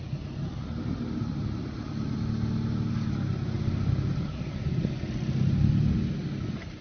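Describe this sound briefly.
Suzuki Samurai's engine revving under load as it crawls up a steep sandstone crack, rising and easing off in several swells.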